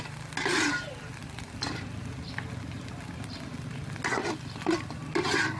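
Metal spatula scraping and knocking against a wok of sizzling sauce, in a handful of separate clanks and scrapes spread through, over a steady low hum.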